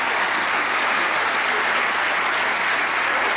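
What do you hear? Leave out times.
Large audience applauding steadily, with a few voices mixed in.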